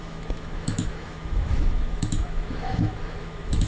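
Computer mouse button clicking, three quick double clicks spread about a second apart, over a faint low room hum.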